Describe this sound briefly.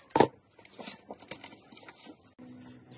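Packaging being handled while unboxing: wrapping rustling, crinkling and tearing, with scattered clicks and knocks of items and a cardboard box.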